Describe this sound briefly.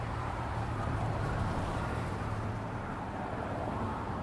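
Steady background noise.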